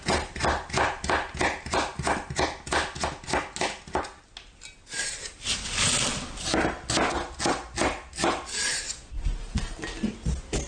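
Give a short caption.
A kitchen knife chopping asparagus stalks and a carrot on a bamboo cutting board.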